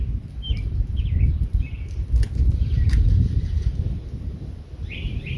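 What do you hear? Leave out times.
A few sharp metallic clicks as locking pliers (vise grips) work a seized, corroded RV storage-bin lock, with small birds chirping in the background.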